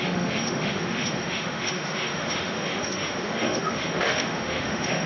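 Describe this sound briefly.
Steady rain falling, with crickets chirping in evenly spaced, repeated chirps.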